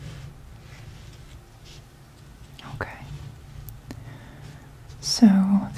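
A few faint light taps and rustles from a hand on a fanned-out deck of tarot cards, then near the end a soft, low voice.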